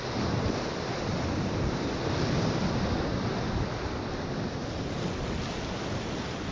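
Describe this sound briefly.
Rushing whitewater of a river rapid heard from an inflatable paddleboard running it, with water splashing close by and wind buffeting the microphone.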